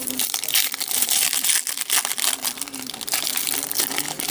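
Foil hockey-card pack wrapper being torn open and crinkled by hand, loudest about one and a half seconds in.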